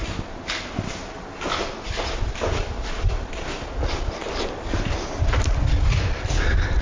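Flip-flop footsteps going down hard stair treads, slow steady slapping steps about one a second.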